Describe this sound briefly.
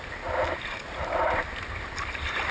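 Water slapping and splashing against a plastic kayak hull in choppy open water, with wind rumbling on the microphone.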